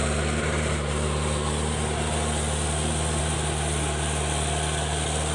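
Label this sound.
jeep engine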